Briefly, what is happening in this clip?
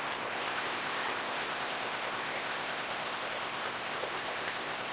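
Steady rain falling on jungle foliage, an even hiss.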